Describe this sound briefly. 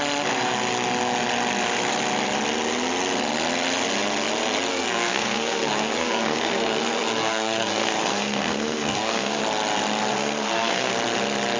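Several demolition-derby compact cars' engines revving hard and falling back, many engine pitches rising and falling over one another without a break.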